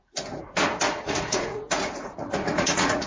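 Irregular light clicks and knocks of metal parts being handled inside an opened clothes dryer cabinet, starting about half a second in, with a dull thump near the end.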